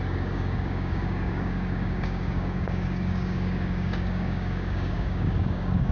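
Volvo FH truck's diesel engine idling steadily with a low, even hum, while it sits with its front wheel bogged in sand. A few faint clicks are heard, and there is a brief rumble near the end.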